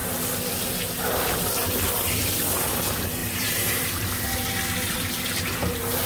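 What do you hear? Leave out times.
Water running steadily from a tap or shower hose in a grooming tub.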